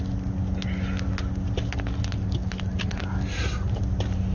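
Open wood fire crackling, with irregular sharp pops and snaps from the burning logs under a spit-roasting duck.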